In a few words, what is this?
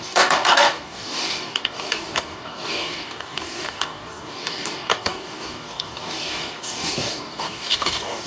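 impact driver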